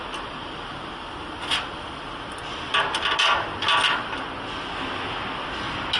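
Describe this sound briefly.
Metal parts clicking and knocking in short clusters as the conveyor tail frame of a flow pack wrapping machine is fitted to the machine's infeed and its mounting screws are set.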